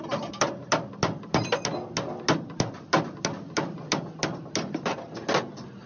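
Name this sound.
hammer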